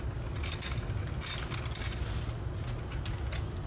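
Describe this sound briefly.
Paper web rustling, with scattered small clicks and crinkles, as it is pulled and threaded by hand over the metal rollers of a label rewind system, over a steady low hum.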